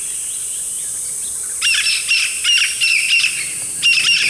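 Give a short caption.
Woodland birds calling in bursts of quick, repeated chirps.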